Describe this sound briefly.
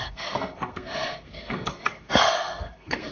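Out-of-breath gasps and hard breathing in several short bursts, after a run.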